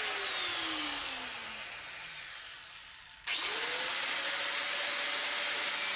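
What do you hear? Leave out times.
Corded angle grinder with a cutting disc, cutting through thick 8 AWG battery cable. It starts with a short burst and winds down with a falling whine.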